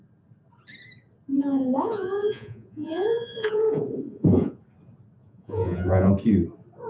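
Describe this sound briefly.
A cat meowing several times.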